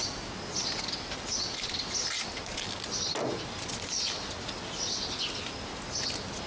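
Small birds chirping repeatedly, short high chirps every half second to a second, over a steady background hiss, with a brief louder rustle about three seconds in.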